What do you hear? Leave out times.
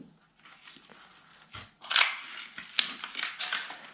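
Cardboard honeycomb core of a hollow Ikea Kallax panel being crushed and torn apart by hand while a wooden edge strip is worked loose, in irregular crackling bursts with sharp snaps.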